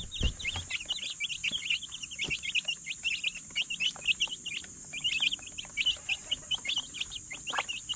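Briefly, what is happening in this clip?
A brood of chicks peeping rapidly and continuously.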